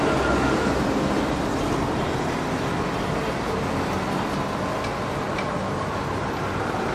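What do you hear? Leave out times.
Steady background noise of road traffic.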